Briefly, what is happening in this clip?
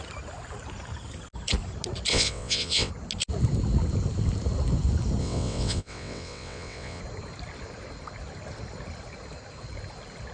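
Water pouring and sloshing in irregular splashes.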